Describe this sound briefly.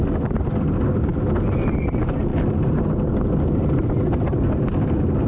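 Vekoma Family Boomerang roller coaster train running along its steel track: a loud, steady rumble of the wheels with wind rushing over the microphone and many quick rattles and clicks.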